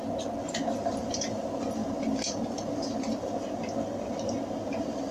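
Soft wet squelches and light clicks as a finely minced onion, tomato and pepper mixture is scraped from a glass bowl with a plastic spoon onto raw chicken pieces, with one sharper click about two seconds in. A steady low hum runs underneath.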